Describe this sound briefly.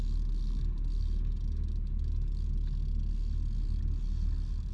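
Fishing boat's engine running with a steady low hum under a constant hiss.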